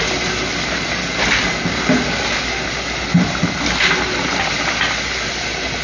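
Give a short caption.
Cooked beans and their broth sizzling as they are ladled into hot oil with browned garlic.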